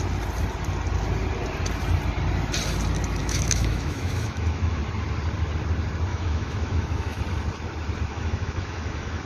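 Heavy diesel engine running steadily with a low rumble. Wind buffets the microphone for the first four seconds, and a few light clicks come about three seconds in.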